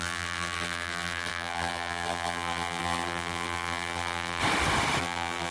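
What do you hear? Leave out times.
Tractor diesel engines running under load as a Farmtrac 60 tows a mud-stuck Mahindra 575 DI tractor on a chain.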